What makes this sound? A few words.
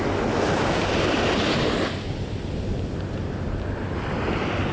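ocean waves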